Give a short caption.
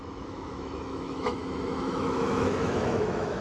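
Tractor-trailer semi truck approaching and passing at road speed.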